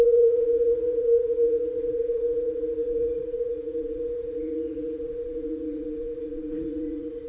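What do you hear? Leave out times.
Alchemy crystal singing bowls ringing in two steady, sustained tones while a wooden mallet is rubbed around a bowl's rim.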